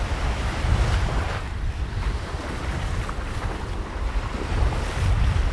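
Small waves breaking and washing up a sandy shore, the surf hiss swelling about half a second in and then easing off, with wind rumbling on the microphone.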